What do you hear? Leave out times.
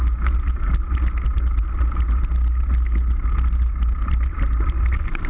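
Mountain bike riding along a dirt trail, heard through a camera microphone riding with the bike: steady low wind buffeting on the microphone over tyre noise, with scattered sharp clicks.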